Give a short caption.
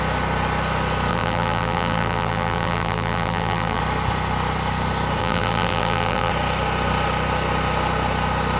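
Westinghouse WGen5300DFcv portable generator's engine running steadily at a constant speed, powering its outlets at 119 volts.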